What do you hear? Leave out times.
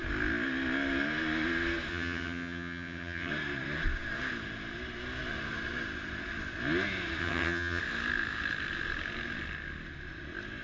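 KTM SX-F 350 motocross bike's four-stroke single-cylinder engine revving up and down again and again as it is ridden hard, with a few sharp knocks.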